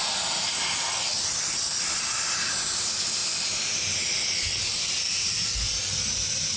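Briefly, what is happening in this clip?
A handheld steam cleaner jets steam onto a refrigerator's iced-up evaporator coil to melt the frost off.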